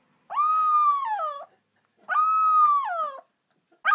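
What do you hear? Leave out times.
A young puppy howling.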